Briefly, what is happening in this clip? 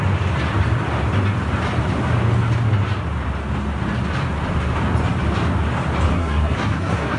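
Heavy underground mining machinery running with a loud, steady mechanical clatter.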